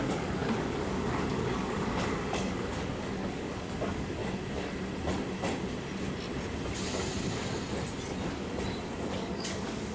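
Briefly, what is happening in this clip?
Passenger train running over station approach tracks, heard from on board at an open window: wheels clattering over rail joints and points in a continuous run of sharp clicks.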